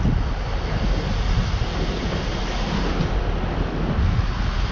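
Wind rushing over the microphone of a camera riding on a moving bicycle, a steady noisy rumble.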